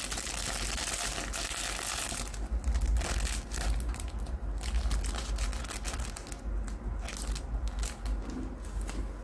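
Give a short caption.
Small plastic Indomie seasoning sachets crinkling and being torn and snipped open with scissors: irregular rustles and short clicks.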